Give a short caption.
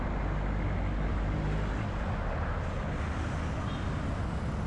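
Steady rush of road traffic and wind on the microphone while cycling along a road.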